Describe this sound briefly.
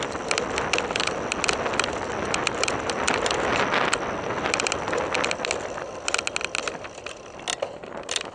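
Mountain bike rattling over a rough dirt trail, heard through a camera mounted on the bike.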